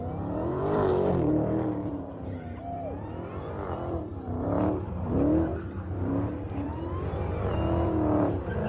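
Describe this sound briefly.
Dodge Demon's supercharged V8 revving up and falling back over and over while its rear tyres squeal through donuts.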